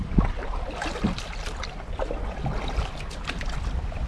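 Small boat on the water: a steady low rumble of wind and water with scattered light knocks and clicks, and one louder thump near the end.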